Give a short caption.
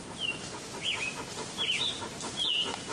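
Male scarlet tanager singing.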